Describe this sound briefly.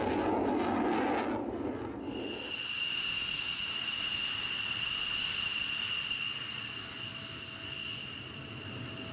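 F-16 fighter jet engine running loud in flight, a rushing noise with a rapid crackle.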